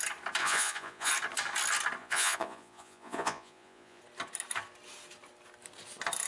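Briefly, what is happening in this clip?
Socket ratchet wrench clicking rapidly as half-inch bolts are backed out of a small engine's cowling.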